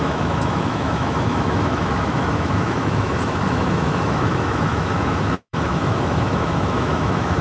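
Steady low rumble of a car heard from inside the cabin, broken off twice for a split second.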